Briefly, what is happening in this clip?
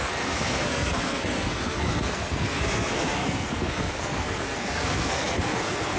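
Ocean surf washing steadily, with wind buffeting the microphone in irregular low rumbles.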